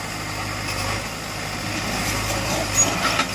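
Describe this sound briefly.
Vehicle engine idling steadily.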